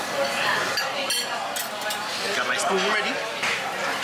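Metal cutlery clinking against a ceramic plate a few times while cutting into a stack of pancakes, the sharpest clink ringing briefly about a second in.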